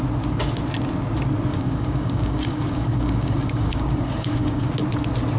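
Light clicks and taps of fingers handling a smartphone's opened frame and replacement screen, about eight scattered through, over a steady low hum.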